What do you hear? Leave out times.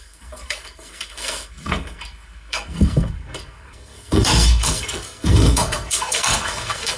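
Irregular metal clunks and knocks, a few of them heavy and low, as an old V8 engine hanging from a chained engine hoist is worked loose and lifted out of the engine bay.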